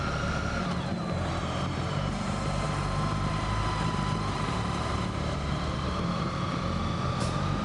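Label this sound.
motorcycle engine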